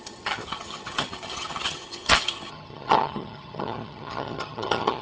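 A cardboard headphone box being cut open with a knife and its plastic packaging handled: a string of irregular clicks, scrapes and crinkles, with a faint steady electrical hum underneath.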